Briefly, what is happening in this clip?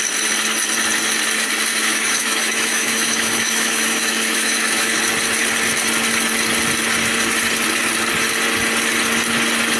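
Ricco 1000-watt mixer grinder running at full speed, grinding hard dried turmeric root to powder in its stainless steel jar: a loud, steady whir and grinding.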